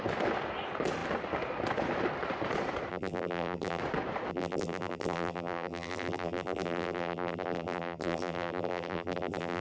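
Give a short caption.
Fireworks going off all around: a continuous, irregular barrage of bangs with crackling between them, many overlapping.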